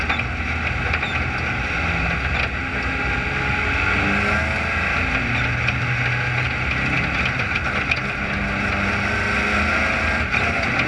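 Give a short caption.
Dirt-track race car's engine running steadily, heard up close from the car itself, with small rises and falls in pitch.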